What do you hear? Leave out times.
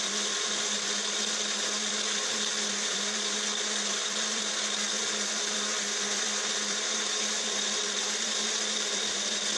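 A Magic Bullet and a Nutribullet 600 bullet blender running together, loud and steady, blending frozen berries, banana and ice with liquid into a smoothie.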